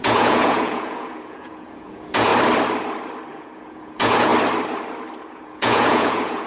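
Four pistol shots from a Glock 42 in .380, fired about two seconds apart. Each sharp bang is followed by a long echo off the concrete walls of an indoor range.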